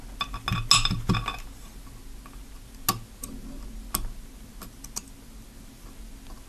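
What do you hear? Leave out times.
Small metallic clicks and taps as tweezers work the sliders out of a disassembled padlock core.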